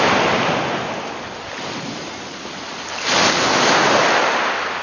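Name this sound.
waves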